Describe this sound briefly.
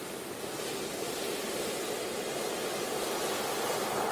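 Ocean surf: waves breaking and washing up the shore in a steady rush of foaming water.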